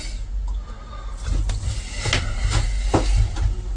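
Light clicks and taps from small parts being handled by hand, with two sharper clicks a little under a second apart just past the middle, over a steady low hum.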